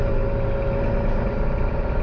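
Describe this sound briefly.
Inside a moving Mercedes-Benz city bus: steady engine and road rumble with a constant whine.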